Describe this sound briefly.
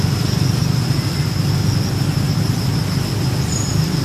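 Outdoor ambience: a steady low rumble under a thin, steady high insect drone.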